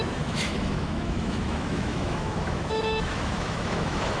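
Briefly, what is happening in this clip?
A White's metal detector giving short, same-pitched beeps, one at a time or in quick runs of two or three, as it sounds off over a buried metal target. Wind on the microphone and surf run underneath.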